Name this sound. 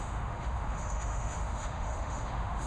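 wind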